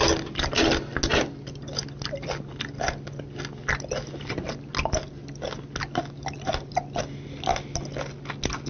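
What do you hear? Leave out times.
Close-up chewing of fermented skate (hongeo), with irregular wet crunches and clicks as the cartilaginous flesh is bitten and ground, over a faint steady low hum.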